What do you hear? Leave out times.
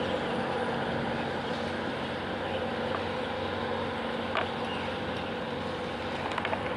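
A large container ship's engine humming steadily, with a few short sharp clicks on top.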